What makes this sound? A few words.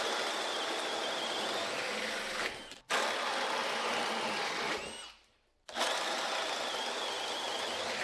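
power drill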